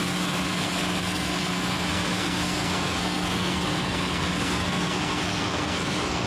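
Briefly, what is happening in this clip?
2.2 kW Stanley SXP-V22 electric pressure washer running, its motor and pump humming steadily under the loud hiss of the high-pressure jet blasting mud off a car's wheel and sill.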